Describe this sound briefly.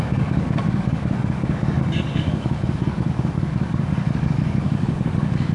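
Road traffic passing close by.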